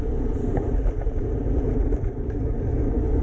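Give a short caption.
Steady wind rush and tyre noise from a road bicycle ridden at racing speed.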